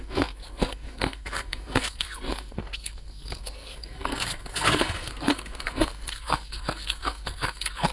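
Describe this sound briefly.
Soft shaved ice coated in green powder being bitten and chewed close to the microphone: a dense, continuous run of small crunches and crackles.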